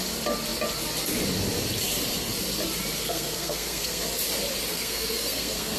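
Onion-tomato masala sizzling in a pot on a gas stove, with a spatula stirring and scraping through it as eggs are lifted out, and a few light clicks of the spatula against the pot.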